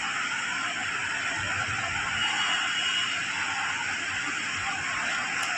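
Steady background hiss, even throughout, with a faint thin tone in it for about a second near the middle.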